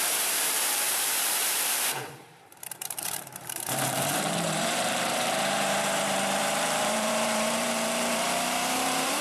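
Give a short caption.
Supercharged engines of super modified two-wheel-drive pulling trucks running at full throttle while dragging a weight-transfer sled, their pitch wavering as the revs rise and fall.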